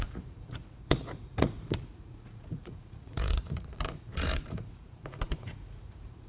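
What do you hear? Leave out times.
Hand ratchet with a T50 Torx bit loosening the door-side hinge bolts on a Jeep Wrangler half door. The pawl clicks in an uneven series, with a few short runs of ratcheting.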